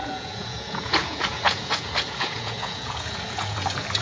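Aluminium colander and metal bowls clattering as they are handled, a quick run of knocks and clicks, over the steady hiss of a lit gas burner. Near the end, water begins draining through the colander into a plastic bowl.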